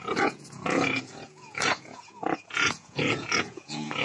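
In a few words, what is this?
pig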